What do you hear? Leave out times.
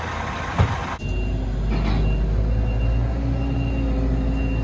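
Scania R450 truck's 13-litre straight-six diesel engine running steadily.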